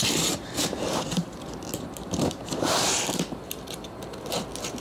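Box cutter slicing through packing tape on a cardboard shipping box, in rasping strokes near the start and again about two and a half seconds in, with a few knocks of the box being handled.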